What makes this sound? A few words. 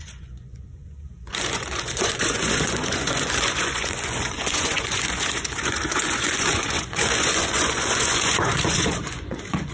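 plastic bag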